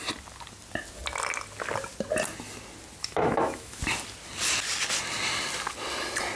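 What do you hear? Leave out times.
Close-miked chewing and mouth noises: irregular wet bursts and scattered sharp clicks.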